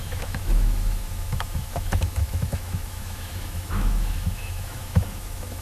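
Typing on a computer keyboard: a handful of separate key taps as a short name is entered, with a few more clicks later on, over a steady low hum.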